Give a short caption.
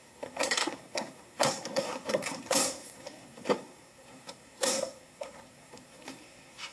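Plastic clicks, knocks and rubbing as the front cover and mesh filter of a small white plastic appliance are unclipped and handled.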